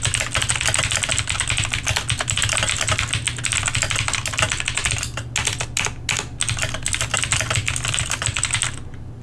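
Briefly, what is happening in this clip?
Fast typing on a Razer BlackWidow X Ultimate mechanical keyboard with Razer Green clicky switches.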